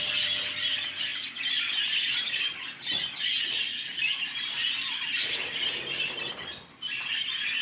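A flock of English budgerigars chattering all at once, a dense high-pitched din of overlapping calls that dips briefly about seven seconds in.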